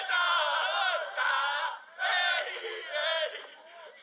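A group of men chanting and singing together at full voice in long shouted phrases: a football celebration chant, with short breaks about two seconds in and near the end.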